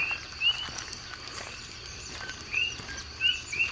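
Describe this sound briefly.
A dense dawn chorus of many short, repeated chirping calls, some rising in pitch, over a steady high-pitched insect drone.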